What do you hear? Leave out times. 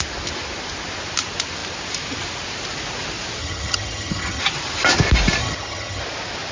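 Scattered short sharp clicks and light taps of objects being handled, over a faint hiss.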